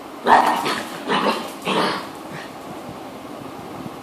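Small poodle barking: one loud, sharp bark about half a second in, then two quieter barks within the next second and a half.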